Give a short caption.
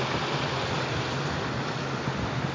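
Steady rushing of a hill stream's running water, mixed with wind buffeting the microphone.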